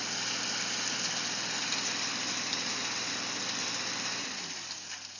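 Mechanical pecan tree shaker running at full speed with its shaker head clamped on the trunk, shaking the tree in a steady, loud mechanical drone. It winds down, falling in pitch, near the end.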